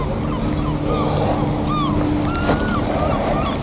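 A bird giving a series of short chirping calls, with one longer, level call about two-thirds of the way through, over a steady low hum that fades out about halfway.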